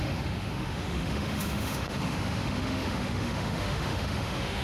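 Steady low rumble of city traffic, with wind buffeting the microphone; a single sharp click about two seconds in.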